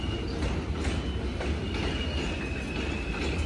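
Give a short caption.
R160A subway train rolling into an elevated station on a curve, its steel wheels squealing against the rails in long high-pitched tones that shift in pitch. A low rumble of wheels on track builds as the cars come alongside.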